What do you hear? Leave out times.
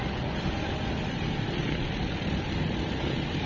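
Steady rush of wind on the microphone mixed with road and traffic noise while riding along a street.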